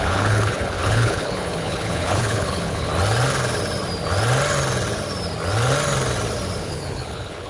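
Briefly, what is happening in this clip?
Cummins inline-six diesel in a Ford truck idling steadily.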